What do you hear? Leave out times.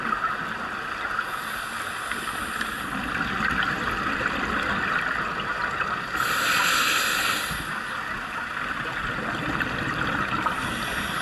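Scuba diver breathing through a regulator underwater.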